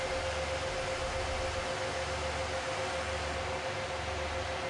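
File server's cooling fans running at power-on while the machine posts: a steady whir with a thin constant whine, over a low hum that swells and fades about once a second.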